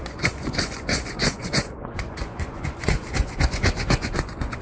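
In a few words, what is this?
powder scraping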